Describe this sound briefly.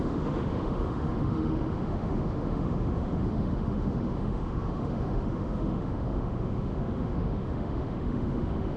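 Steady city street noise: a low, even rumble of traffic.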